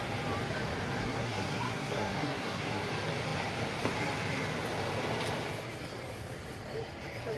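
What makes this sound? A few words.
car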